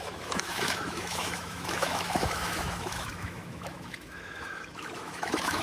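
Shallow river water flowing and lapping, with irregular small splashes.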